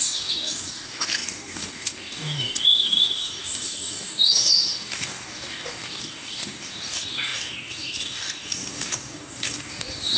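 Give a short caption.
Small birds chirping and calling repeatedly, in short high whistles and quick up-and-down notes, with scattered clicks and knocks from hands working wet mud.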